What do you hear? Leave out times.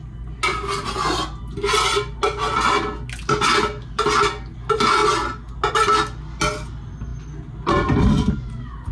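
A spoon scraping thick meat sauce out of a skillet in a run of repeated strokes.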